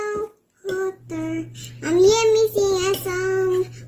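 A toddler singing a short made-up tune in a series of held notes, the longest ones in the second half. A steady low hum sets in about a second in and runs underneath.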